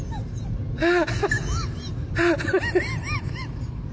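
Small puppy whining in a run of short squeaky cries, each rising and falling in pitch, mixed with a couple of breathy huffs.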